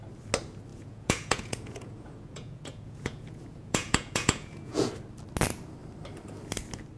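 Torque wrench clicking and ratcheting in short irregular runs as the cam-belt tensioner adjuster bolts on a Ducati two-valve engine are tightened to 25 newton metres, with a few metallic clinks of the tool against the engine.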